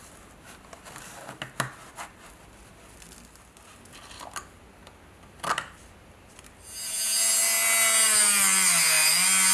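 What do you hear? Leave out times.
A few light clicks.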